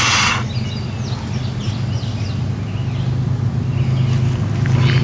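A long breath blown into a smoking tinder bundle to coax its ember into flame, a steady hiss lasting about a second, followed by a quiet background with faint high chirps.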